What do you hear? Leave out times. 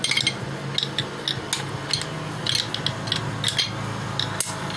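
Irregular light metallic clicks and scraping as clutch plates are worked loose and lifted out of a Gen 1 Suzuki Hayabusa's clutch basket with a magnet and hand tools.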